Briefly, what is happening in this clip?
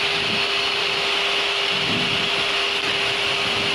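Steady cockpit noise of a Gulfstream G-IV jet in flight on approach.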